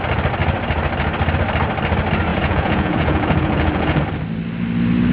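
Vintage biplane's piston engine and propeller running with a fast, even clatter. About four seconds in it gives way to a steady low hum of held tones.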